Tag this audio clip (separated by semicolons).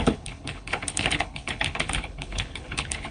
Clicking; Computer; Keyboard; Typing